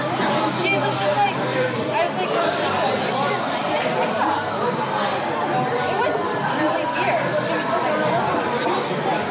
Boone, NC, USA - Boone Saloon
A recording from 'Taco Tuesday' at Boone Saloon.